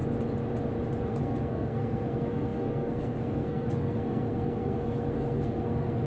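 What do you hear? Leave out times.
Steady hum in the cabin of a Shiokaze limited-express electric train standing at a station, with two steady whining tones from its onboard equipment running while stopped.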